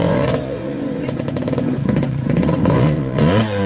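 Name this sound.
dirt bike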